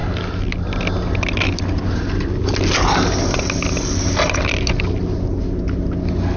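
Spinning reel being cranked to retrieve the line, with small mechanical ticks and scrapes, over a steady low hum. A louder, brief rushing noise comes about two and a half seconds in.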